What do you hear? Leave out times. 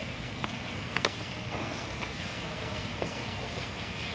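A huge flock of purple martins calling all at once, a dense steady chatter with a few louder chirps standing out.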